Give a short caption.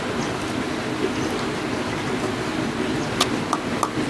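Wooden pestle pounding chillies and garlic in a small bowl.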